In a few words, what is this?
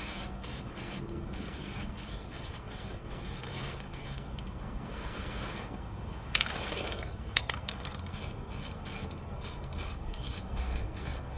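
spray can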